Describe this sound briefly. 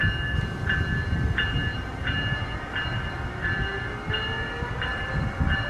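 Amtrak ACS-64 electric locomotive and its train approaching on the line.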